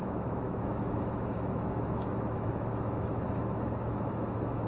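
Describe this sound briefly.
RV campervan driving at a steady cruising speed: continuous engine drone with a low steady hum, mixed with tyre and road noise.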